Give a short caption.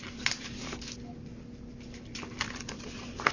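Paper rustling and soft handling ticks as a folded CD booklet is leafed through and a photo card is slid out past a plastic jewel case.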